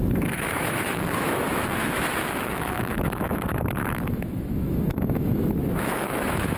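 Wind buffeting the microphone of a camera carried by a paraglider in flight: a steady low rumble that swells into louder hissing gusts for a few seconds, twice, with scattered crackles.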